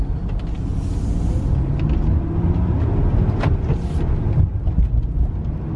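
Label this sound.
car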